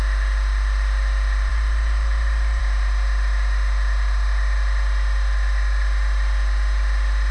Annoying sound from underwater... I dropped the hydrophone in the river Ems, right in front of a facility that takes water from the river and transports it to the nearby nuclear power station for its cooling system. I wonder what the constant sound does to the fish in the river. At the end of the recording, there are strange distortion sounds. Don't know what it could be.
Niedersachsen, Deutschland